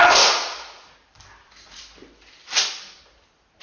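A loud sharp crack standing in for the gunshot of a staged execution, ringing out for about half a second. Two shorter, quieter cracks follow, one near the three-second mark and one near the end.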